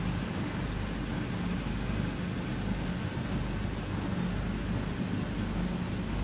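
Livestock manure solid-liquid separator running, a steady mechanical drone with a low hum underneath.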